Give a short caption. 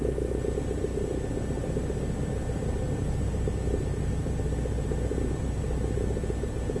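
Steady drone of a light training plane's engine and propeller at low power while taxiing, heard inside the cabin.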